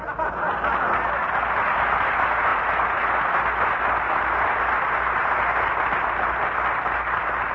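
Studio audience laughing and applauding at a gag, a long steady wave of clapping and laughter.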